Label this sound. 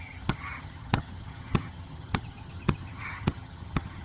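clicks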